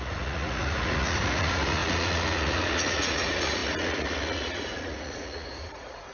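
CSX GE ES40DC diesel-electric locomotive and two FRA track-inspection cars passing close by. The locomotive's low drone builds to its loudest about one and a half to two and a half seconds in, then the cars' wheels clatter and click over the rails about two and a half to three and a half seconds in, and the sound fades as the train goes away.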